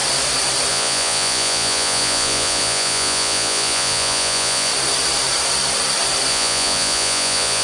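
Multirotor drone's propellers running steadily, a continuous noisy whirr with a high steady whine.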